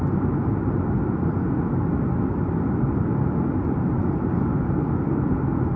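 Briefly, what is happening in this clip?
Steady cabin noise inside a Boeing 737-9 MAX in flight: the drone of its CFM LEAP-1B engines mixed with airflow rush, heard from a window seat, unchanging throughout.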